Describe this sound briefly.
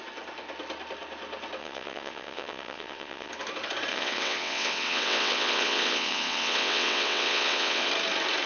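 Denwa electric stand mixer's motor running on its test run after the play in its mixing head was repaired, a steady whine.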